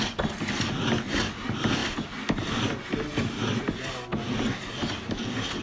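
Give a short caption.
Wood of a cedar-strip canoe hull being scraped and sanded.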